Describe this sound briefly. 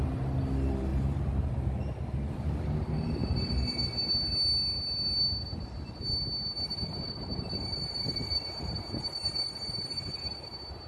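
Freight train of covered hopper cars rolling through a rail yard, its wheels rumbling on the rails.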